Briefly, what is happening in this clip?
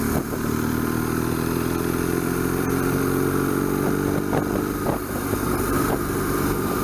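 BMW R1200GS boxer-twin motorcycle engine running under way, its pitch rising slowly and steadily as the bike gathers speed, with a few light knocks.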